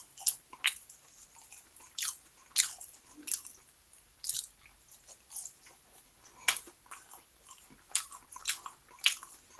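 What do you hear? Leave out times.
Close-miked chewing of French fries.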